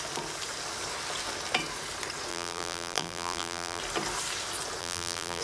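Marinated boneless chicken pieces sizzling in hot oil in a wok while being stirred with a spatula. A steady frying hiss, with a couple of sharp clicks from the spatula against the pan.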